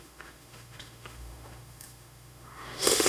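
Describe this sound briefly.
Close-miked eating of bakso meatball soup: chewing of meatball and noodles.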